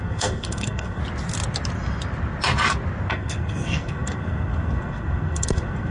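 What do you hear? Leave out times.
Ratchet wrench on a 12 mm socket loosening an AC compressor mounting bolt.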